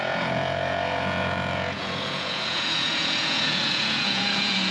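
Electric power saw running steadily under load, its tone shifting about two seconds in.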